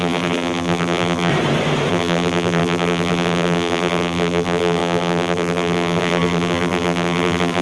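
Loud, steady drone of fruit-processing machinery running, with a low hum underneath.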